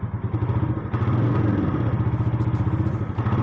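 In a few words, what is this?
motorcycle engine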